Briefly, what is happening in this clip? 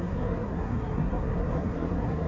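Steady cabin noise of a jet airliner in flight: a constant drone of engines and rushing air, unchanging in level, with a steady hum running through it.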